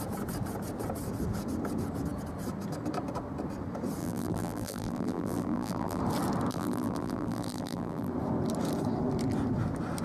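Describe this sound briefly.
Backing paper being peeled off a strip of Flashband self-adhesive flashing tape, and fingers rubbing the strip down onto the tops of wooden boards. It is a dry rustling and scraping sound, with many small crackles.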